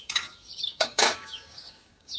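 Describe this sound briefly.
Small birds chirping continuously in quick, high twitters.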